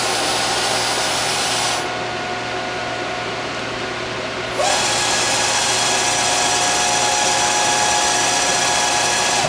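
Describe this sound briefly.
Fryer VB-100 CNC mill's table traversing under its servo axis drive: a steady motor whine with hiss.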